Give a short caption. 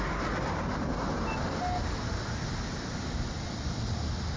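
Street traffic.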